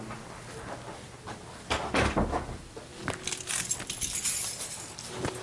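Handling noise: a quick cluster of knocks and clatter about two seconds in, then a brief rustle and a couple of fainter knocks.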